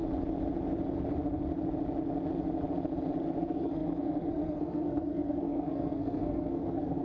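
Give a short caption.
DJI F550 Flame Wheel hexacopter's six electric motors and propellers humming steadily in flight, heard from the onboard camera.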